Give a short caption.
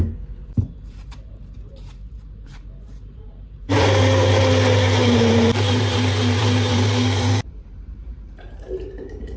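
A few knocks of a knife on a wooden cutting board while watermelon is cut.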